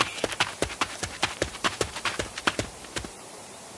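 Hurried footsteps of several people on a hard floor: a quick, uneven run of clicking steps that stops about three seconds in.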